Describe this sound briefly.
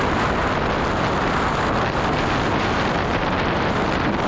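Steady wind rush buffeting the microphone of a handlebar-mounted action camera on a road bike going fast downhill.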